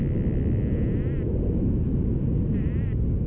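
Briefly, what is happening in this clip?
Heavy wind rushing over the microphone in flight, with a paragliding variometer sounding through it: short rising chirps and brief steady beeps at a high pitch, scattered irregularly. This is the vario's climb tone, the signal of rising air in a thermal.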